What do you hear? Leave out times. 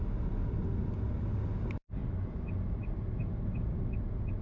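Car driving, a steady low rumble of road and engine noise.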